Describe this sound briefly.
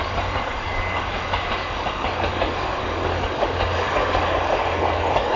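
A diesel railcar running past at a distance.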